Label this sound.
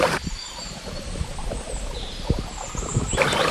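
water splashing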